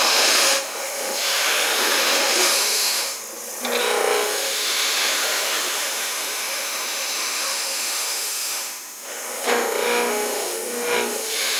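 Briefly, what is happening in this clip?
Wood lathe running with a steady hum while a turning tool cuts the spinning wooden chair rung, the cut hissing in long strokes.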